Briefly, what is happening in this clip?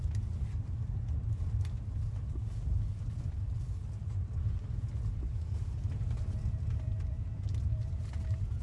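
Car cabin noise while driving on a dirt road: a steady low rumble of engine and tyres heard from inside the car.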